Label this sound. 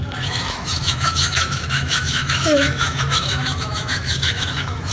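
toothbrush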